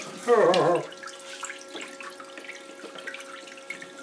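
Small battery-powered pump in a cooler parts washer humming steadily as cleaning fluid trickles and splashes, with occasional light clicks of metal parts being handled. A short voiced sound from a man about half a second in.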